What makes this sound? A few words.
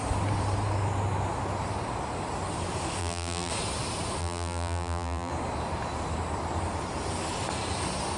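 quadcopter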